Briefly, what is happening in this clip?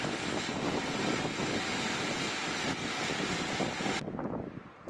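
An old corded electric jigsaw running and cutting through a plywood board, a dense steady rasp of the blade with a faint high whine from the motor.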